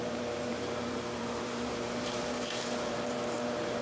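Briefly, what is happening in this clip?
Steady electrical hum of a few even tones, with a couple of faint clicks.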